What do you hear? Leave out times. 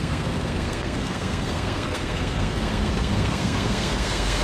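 Steady rain hiss with a vehicle passing on the wet road.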